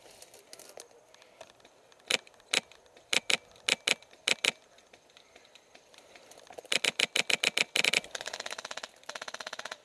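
Airsoft rifle fire: a string of single sharp shots, then a quicker run of shots, then a fast full-auto burst of about two seconds near the end.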